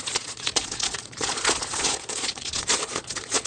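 Thin plastic packaging bag crinkling with many quick irregular crackles as it is pulled open by hand around a laptop sleeve.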